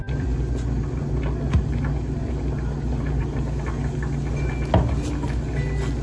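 Wooden spoon stirring oats and milk in a stainless steel pot, with scattered light knocks of the spoon against the pan, the sharpest about five seconds in, over a steady low hum.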